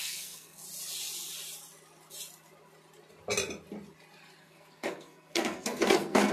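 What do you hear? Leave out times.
Dosa batter sizzling on a hot non-stick tawa as a ladle spreads it in circles, hissing loudly in pulses with each stroke.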